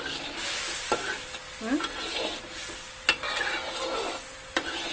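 Ground chili and turmeric spice paste sizzling in hot oil in an aluminium wok as a metal spatula stirs it, the spatula scraping the pan and knocking against it four times.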